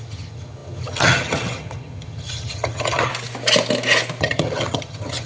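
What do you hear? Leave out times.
Handling noise of a collapsed retractable plastic stool: irregular clicks and knocks of its hard plastic segments and end caps, with rustling as it is turned over, and a few sharper knocks among them. A steady low hum runs underneath.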